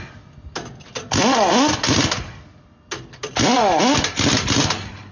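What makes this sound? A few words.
impact wrench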